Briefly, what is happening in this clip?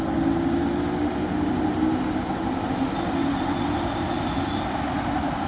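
Street traffic.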